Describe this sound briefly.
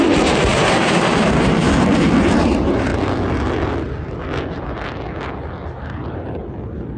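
Fighter jet passing low overhead.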